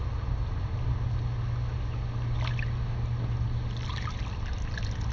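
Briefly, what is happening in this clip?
Pool water sloshing and splashing around a person wading waist-deep.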